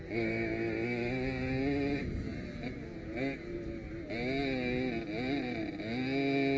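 Jawa 50 two-stroke single-cylinder moped engine at high revs under way, its pitch dropping and climbing back a few times between about two and six seconds in as the throttle is eased and opened again, then held high near the end.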